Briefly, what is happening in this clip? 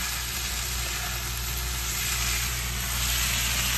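Pasta sizzling in a pan on the camp stove, over a steady low hum.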